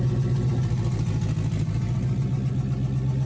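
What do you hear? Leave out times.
Turbocharged Ford Coyote 5.0 V8 in a Mustang idling steadily just after its first start-up as a freshly built engine. The pitch stays even, with no revving.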